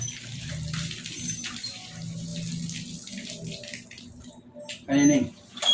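Wet chewing and lip-smacking of people eating with their hands, with small clicks of food and fingers against the plates. Near the end there is a brief louder sound, then a sharp click.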